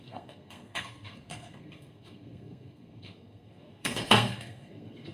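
A steel serving spoon clinks and scrapes against a stainless-steel bowl as chicken stew is ladled out, in scattered light clicks. There is one louder, longer clatter a little over three and a half seconds in.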